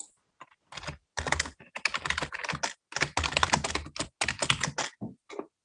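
Typing on a computer keyboard: a quick, dense run of keystrokes starting about half a second in and stopping just before the end.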